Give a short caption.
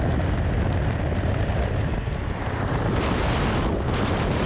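Wind buffeting the microphone as a drift trike runs fast downhill on a wet road, mixed with the hiss of its wheels on wet asphalt.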